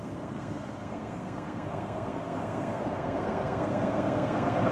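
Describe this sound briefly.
ScotRail HST train running along the platform: the Mark 3 coaches rumbling past.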